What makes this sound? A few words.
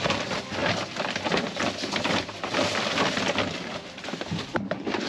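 plastic bags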